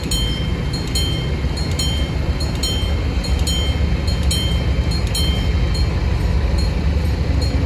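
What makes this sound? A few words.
crossing bell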